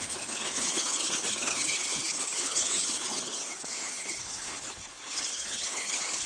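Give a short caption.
Radio-controlled off-road truck's motor and gears whining hard under throttle as it climbs a steep slope, the pitch wavering up and down.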